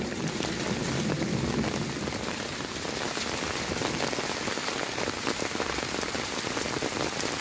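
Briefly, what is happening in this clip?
Heavy rain falling steadily.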